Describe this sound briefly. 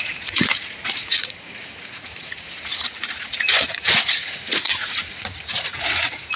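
Footsteps crunching and crackling through dry leaf litter on a forest floor, several walkers at an uneven pace, with sharp snaps now and then.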